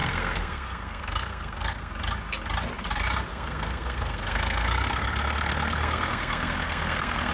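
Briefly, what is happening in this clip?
Luzhong LZ504B 50 hp diesel tractor engine running while the tractor is driven.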